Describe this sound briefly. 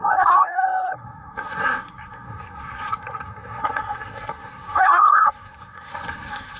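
Common loon calling.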